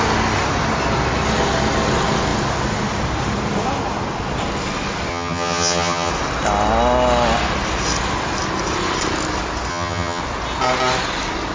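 Steady street traffic rumble, with a brief wavering horn toot about six and a half seconds in.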